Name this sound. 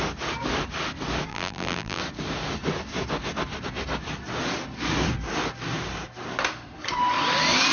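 vacuum cleaner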